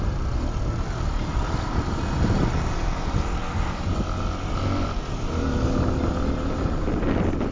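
Motorcycle engine running while riding along a paved road, with rumble from the wind and road.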